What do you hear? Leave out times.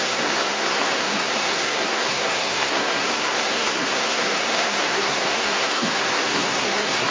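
The Acheron river's water rushing: a steady, even rush of flowing water with no pauses.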